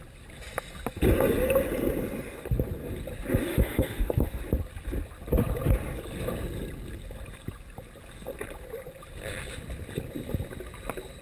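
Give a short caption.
Churning water heard underwater, with low rumbling and scattered knocks.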